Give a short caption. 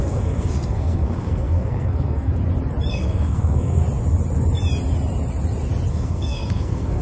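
A bird calling again and again in short runs of two to four quick, falling notes, over a steady low rumble of wind on the microphone.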